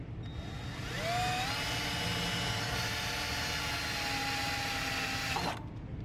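Cordless drill spinning up with a rising whine about a second in, then running steadily as it bores a hole through a thin metal bracket strip, and stopping abruptly about five and a half seconds in.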